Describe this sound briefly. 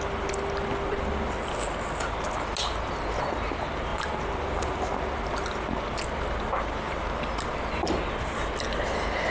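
Close-miked eating sounds of chewing and sucking on a piece of curried chicken on the bone, with wet mouth clicks and smacks.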